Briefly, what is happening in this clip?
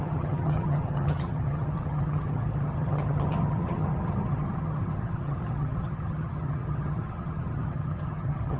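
Scattered light clicks and ticks of hands and fittings working a motorcycle's clutch cable adjuster, about a dozen in all, over a steady low background hum.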